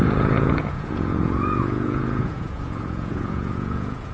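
A low, drawn-out animal call repeated three times, each call lasting just over a second with short gaps between.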